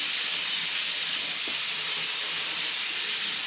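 Cheap battery-powered toy train running round a small circle of track: a steady, high-pitched whirring from its small motor and gears.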